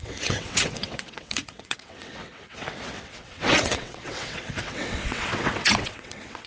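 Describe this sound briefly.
A hiker scrambling over rocky ground: irregular crunches, clicks and scrapes of footsteps on rock and gravel, with small clinking sounds mixed in.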